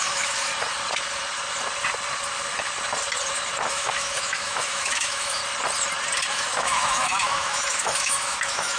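Plywood panels being handled and fitted together: scattered light knocks, taps and clatter of wood on wood and on the workbench, over a steady faint hum.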